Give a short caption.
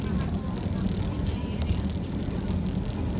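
MRT Line 3 light-rail train running on its elevated track: a steady low rumble that holds through the whole stretch.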